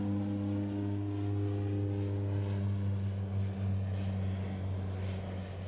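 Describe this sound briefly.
Crop-duster airplane flying low overhead, its engine and propeller drone growing louder as it approaches.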